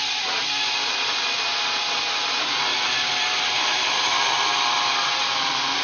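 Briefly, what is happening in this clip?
Homemade foam-sheet mini quadcopter's four tiny motors and propellers running at speed, a steady high-pitched whine.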